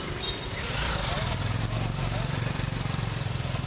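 Street traffic: motorbikes and scooters running past with a steady low rumble, and faint voices in the background.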